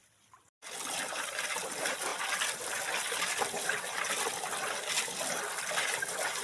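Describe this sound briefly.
Freshwater shellfish being washed by hand in a basin of water: a loud, steady rush of churning, gushing water.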